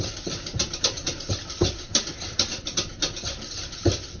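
A utensil stirring thick instant mashed potato in a stainless steel pot, scraping and knocking against the pot in irregular clicks, several a second, with a few louder knocks about one and a half seconds in and near the end.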